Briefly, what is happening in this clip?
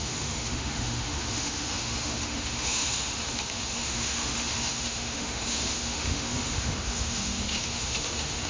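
Steaks, sausages and onions sizzling over charcoal on a kettle grill: a steady hiss with faint crackling, and a couple of light clicks of metal tongs.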